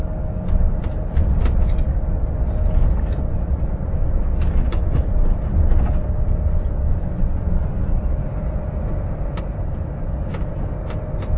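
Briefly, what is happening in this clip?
Volvo FH 460 truck's 13-litre straight-six diesel heard from inside the cab while cruising at about 48 km/h: a steady low engine and road rumble with a faint steady tone above it. Light clicks and rattles come and go throughout.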